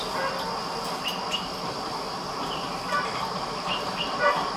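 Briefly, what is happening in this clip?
Steady high-pitched insect trill.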